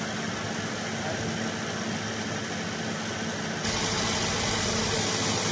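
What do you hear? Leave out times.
Fiat 640 tractor's diesel engine running at a steady idle.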